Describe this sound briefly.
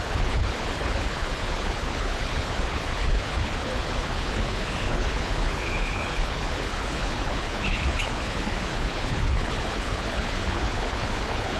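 Steady background hiss and hum of a large airport terminal hall.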